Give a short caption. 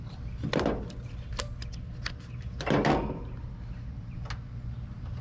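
Hands working the wires and spade terminals of a condensing unit's run capacitor against its sheet-metal control panel.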